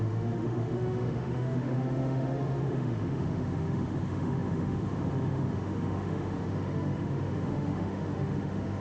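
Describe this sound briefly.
Car driving at highway speed, heard from inside the cabin: a steady drone of engine and tyre noise.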